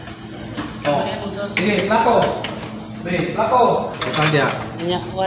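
Several people talking indistinctly in short stretches, with a few light clinks of utensils and cookware.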